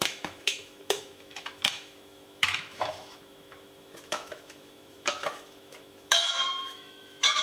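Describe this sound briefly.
Electric mixer grinder grinding soaked rice and poha with a little water into coarse idli batter, heard as many short, irregular bursts of grinding noise.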